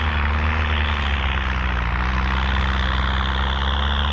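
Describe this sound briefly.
Pulling tractor's engine running hard under load, its pitch sagging and recovering several times.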